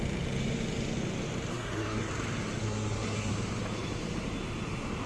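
Steady low hum of distant road traffic, with no single vehicle standing out.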